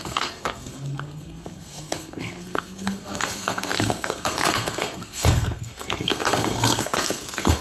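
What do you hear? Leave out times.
Plastic sweetener pouches and bubble wrap crinkling as they are handled and lifted out of a cardboard box, in irregular sharp crackles.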